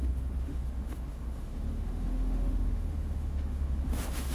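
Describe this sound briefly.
Steady low rumble of wind buffeting the microphone.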